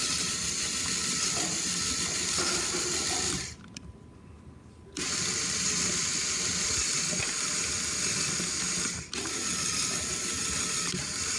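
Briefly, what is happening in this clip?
Small electric LEGO motors and plastic gearing driving a toy car wash, giving a steady whirring hiss with a few sharp clicks.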